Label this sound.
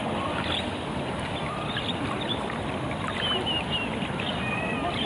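river ambience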